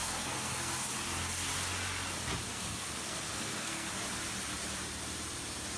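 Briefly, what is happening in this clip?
A Kärcher CBC gantry car wash in its brush-wash stage.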